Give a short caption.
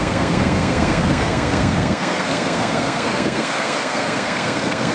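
Steady rushing of a river weir: water pouring over a stone dam spillway and crashing into foaming rapids below.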